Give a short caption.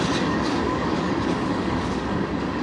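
Tank cars of a freight train rolling past at close range: loud, steady rumble and rattle of steel wheels on the rails, with clickety-clack over the rail joints.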